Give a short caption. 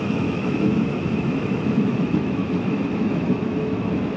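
Electric trains running through a station.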